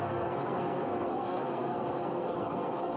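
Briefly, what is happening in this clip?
Truck engine running and road noise while driving, the engine hum drifting slowly up and down in pitch.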